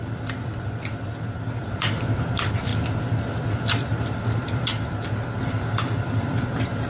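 Eating sounds: sharp, scattered mouth smacks and clicks, roughly one a second, while a piece of sausage is chewed and handled with long acrylic nails. A low steady hum sits underneath.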